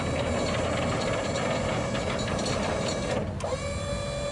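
Truck hydraulic liftgate running, with a steady motor hum and scattered sharp clicks and rattles from the gate's metal parts. Just before three and a half seconds in, the sound dips briefly, then comes back with a rising tone that settles.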